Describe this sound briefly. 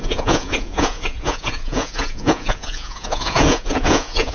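Someone biting and chewing a crisp waffle-patterned biscuit: continuous crackly crunching with many small cracks.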